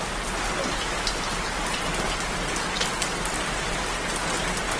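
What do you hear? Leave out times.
Steady rain: an even hiss of falling rain, dotted with many small, sharp drop ticks, over a steady low rumble.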